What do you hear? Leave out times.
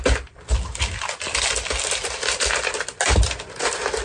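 LECA clay pebbles clicking and rattling against each other and a plastic pot as they are packed around a plant's roots: a quick run of sharp clicks.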